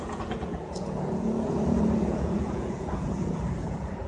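Custom 300cc two-cylinder Suzuki Satria FU engine with a screamer firing order, running. It is revved up once around one and a half seconds in and settles back.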